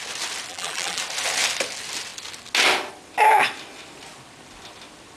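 Small chips of dry ice poured onto a thin layer of hot water in a metal tray, with a crackling, fizzing hiss as they hit the water and two short loud bursts about two and a half seconds in. The sound cuts off suddenly near the end.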